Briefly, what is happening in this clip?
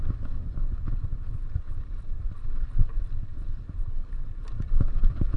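Mountain bike being ridden over a dirt cross-country trail: a steady low rumble of wind on the microphone and tyres on the ground, broken by frequent knocks and rattles from bumps, with one sharp click late on.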